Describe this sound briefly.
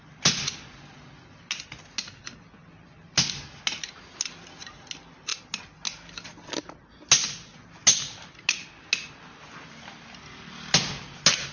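Hand hammer striking red-hot steel on an anvil.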